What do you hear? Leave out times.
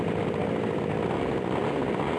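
Engine and propeller of a radio-controlled aerobatic model plane buzzing as it flies overhead, its pitch rising and falling with throttle and passes.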